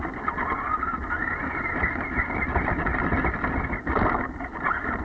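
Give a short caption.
Traxxas E-Revo electric RC truck driving through snow, heard from a camera mounted on it: a steady rumble of chassis and tyres with the motor's whine rising and falling with the throttle.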